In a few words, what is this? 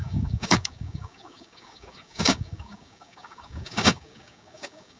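arrow impact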